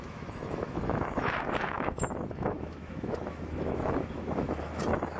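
Cummins 8.3-litre six-cylinder diesel engine of a 1994 Hyundai Robex 290LC excavator running under hydraulic load while the machine swings and lifts its boom: a steady low drone with irregular surges of noise over it.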